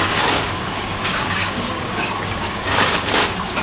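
Large noodle-boiling vat at a rolling boil under a steady low hum, with a few short splashes and clinks as udon is handled in a strainer basket in the water.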